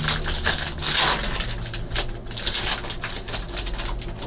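Foil wrapper of a Fleer Retro basketball card pack being torn open and crinkled by hand: an irregular run of crackles, loudest about a second in.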